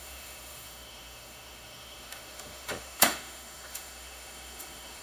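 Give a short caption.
Canon imagePRESS C1 colour copier-printer running as it prints a test page, a steady mechanical hum with a held whine.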